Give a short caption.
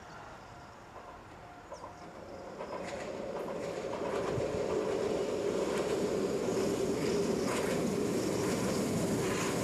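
Rail traffic on a bridge.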